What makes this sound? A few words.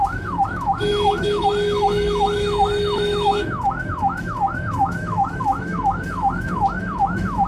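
ambulance siren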